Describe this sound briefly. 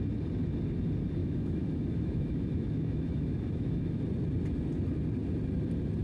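Steady cabin noise of an Airbus A320-family jet airliner climbing after take-off, heard from a window seat: a dense low rush of jet engines and airflow with a few faint steady whines above it.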